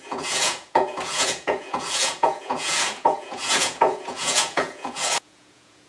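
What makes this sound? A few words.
hand plane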